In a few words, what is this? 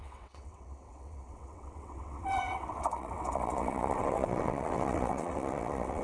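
train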